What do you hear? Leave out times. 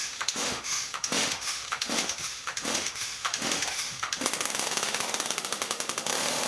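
Two-stroke string trimmer, unused for about three months, being pull-started.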